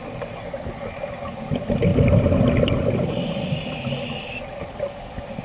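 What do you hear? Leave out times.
Scuba diver breathing through an open-circuit regulator underwater.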